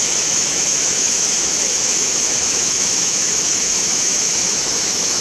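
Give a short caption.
Surplus water rushing through a dam's opened spillway gates, a steady, unbroken roar of churning water.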